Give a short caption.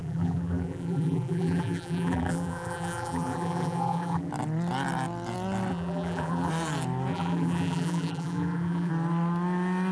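Autocross Lada saloon's four-cylinder engine run hard, its pitch climbing and dropping again and again as it is shifted through the gears and lifted for the corners.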